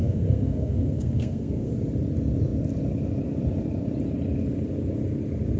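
Steady low rumbling noise without a clear pitch, with a couple of faint ticks about one and a half seconds in.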